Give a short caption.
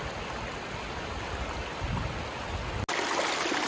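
Shallow mountain river water running and splashing over rocks close to the microphone.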